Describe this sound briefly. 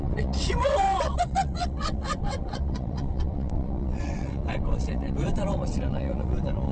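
Steady low rumble of a car driving, heard from inside the cabin, under two men's talk and laughter.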